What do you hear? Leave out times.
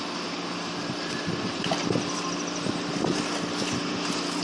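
A baseball pitch smacking into the catcher's mitt.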